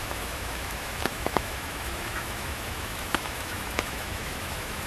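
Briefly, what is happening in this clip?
Rain falling on the garden's leaves and ground.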